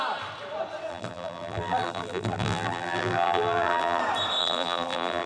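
Futsal game in a sports hall: players shouting to each other, with the ball knocking on the wooden floor. A referee's whistle sounds briefly twice, just after the start and again near the end.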